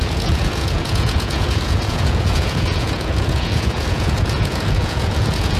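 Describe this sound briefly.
Starship SN8's three Raptor rocket engines during ascent: a steady low rumble with a rough, noisy edge.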